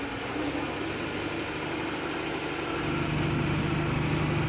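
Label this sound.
tractor engine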